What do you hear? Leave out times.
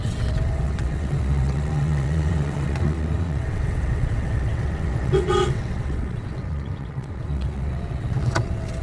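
Engine and road noise heard from inside a moving vehicle, with short horn toots.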